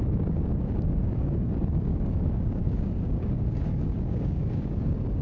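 Wind buffeting the microphone: a steady, choppy low rumble with no distinct events.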